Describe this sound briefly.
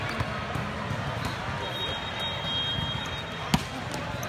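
Sounds of an indoor volleyball match in a large, echoing hall: sharp ball contacts, brief high squeaks from shoes on the court, and players' voices calling out.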